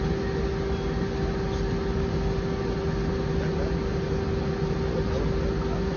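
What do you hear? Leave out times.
Cabin noise of an Airbus A319-132 taxiing, heard inside the cabin over the wing: its IAE V2500 engines idling as a steady low rumble with a constant hum-like tone on top.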